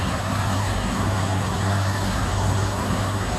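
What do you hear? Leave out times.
Helicopter engine and rotor running steadily on the pad, a loud low drone that holds even throughout, broken by two brief gaps.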